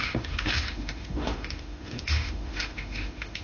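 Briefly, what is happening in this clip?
Irregular plastic clicks, taps and light rattles of a Hasbro Night Ops Ratchet Voyager-class Transformers figure being transformed by hand into robot mode, with a handful of louder snaps as parts lock into place.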